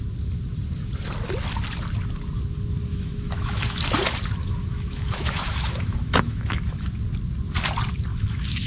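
Shallow muddy water splashing and sloshing in short bursts every second or two as hands work through it for fish, with one sharp tap about six seconds in, over a steady low rumble.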